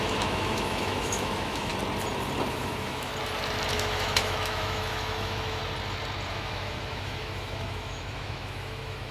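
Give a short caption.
Ponsse Elk forwarder's diesel engine running steadily as the log-loaded machine drives past.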